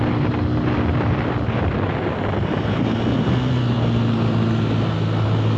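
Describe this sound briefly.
Motorcycle engine running under way, heard from the rider's seat with wind buffeting the microphone.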